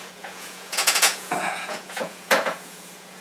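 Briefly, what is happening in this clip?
Handling noise from an electric guitar being settled and adjusted: a few scattered clicks and light rattles, over a faint steady low hum.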